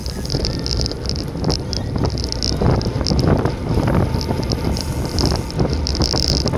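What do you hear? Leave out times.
Road bicycles racing at speed: wind rushing over the onboard camera's microphone, with tyre and road noise and a constant run of rattles and clicks from the bike.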